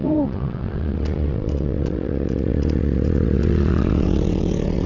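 Motorcycle passing by, its engine growing louder to a peak about four seconds in and dropping slightly in pitch as it goes past.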